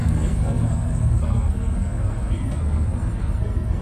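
Deep, steady rumble of car engines running at low speed, with people chatting in the background.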